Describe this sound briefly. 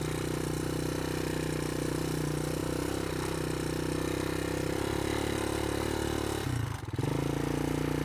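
Yamaha Moto-4 quad's single-cylinder engine running steadily under way.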